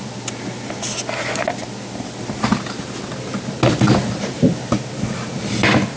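Handling noise as a camera is moved and set down: a few soft knocks and rustles, with two sharper knocks about four seconds in and near the end.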